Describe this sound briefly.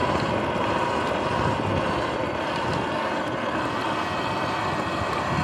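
Electric dirt bike running along a sandy trail: a steady motor whine over tyre rumble and wind on the microphone.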